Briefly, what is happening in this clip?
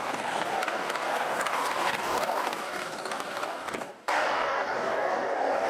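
Skateboard wheels rolling on concrete, with the clatter of the board during tricks, over several clips. The sound breaks off and starts again abruptly several times.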